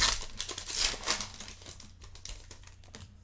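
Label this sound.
card pack wrapper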